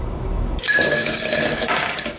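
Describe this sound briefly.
Ice cubes clinking into a tall empty drinking glass, placed with tongs.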